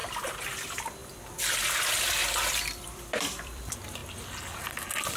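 Water poured from a plastic dipper into a large steel basin holding a fish, splashing for about a second and a half. A sharp knock follows, then light sloshing and clatter as the fish is rinsed in the basin.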